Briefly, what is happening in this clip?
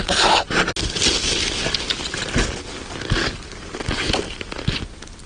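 Crunching and rustling close to the microphone: boots on packed snow and a winter coat rustling as a person walks away.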